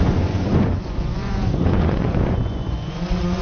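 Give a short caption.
A multirotor drone's motors and propellers buzz steadily, their pitch wavering and gliding up and down as the aircraft manoeuvres. Wind rushes on the on-board microphone.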